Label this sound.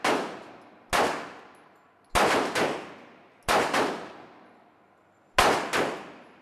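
pistol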